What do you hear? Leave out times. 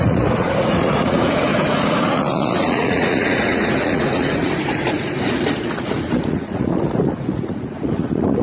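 A car passing on the street.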